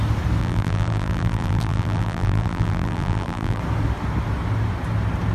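A motor vehicle's engine running steadily, an even low hum, with a faint click about one and a half seconds in.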